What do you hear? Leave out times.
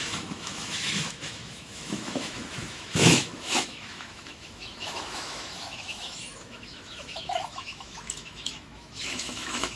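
Water poured from a metal cup into flour in an aluminium pan for bread dough, in several short pours.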